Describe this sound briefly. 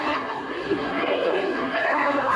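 Several women's voices talking over one another through microphones and a hall's speakers, with crowd chatter.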